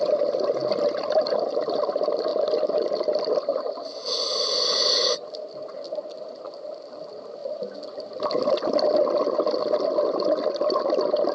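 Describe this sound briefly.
Scuba diver breathing through a regulator underwater.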